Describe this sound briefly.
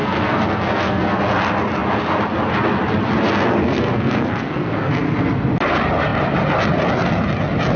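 Aermacchi MB-339 jets of the Frecce Tricolori flying overhead.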